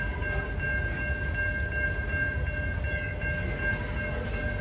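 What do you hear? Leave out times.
Canadian National freight cars rolling past over the rails with a steady, heavy rumble, while the level crossing's warning bell rings on without a break.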